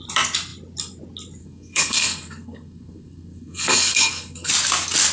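Spoons and forks clinking and scraping against ceramic plates during a meal, in a string of short, sharp clatters that come closer together near the end.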